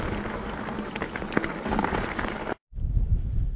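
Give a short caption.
Mountain bike rolling over a rocky limestone track: tyre noise with a rapid clatter of small knocks from the bike and stones, and wind on the microphone.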